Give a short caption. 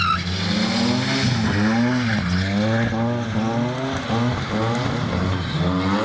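BMW E34 5 Series drifting in circles.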